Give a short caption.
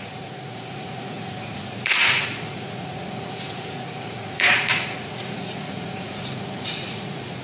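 A small dish knocking against a glass mixing bowl as ingredients are tipped in.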